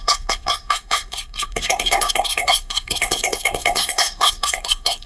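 A metal fork beating a raw egg in a stainless steel bowl: quick clinking strokes against the metal, several a second, each leaving a short ring from the bowl.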